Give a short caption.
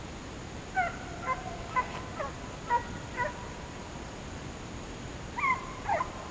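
Deer hounds barking faintly on a drive.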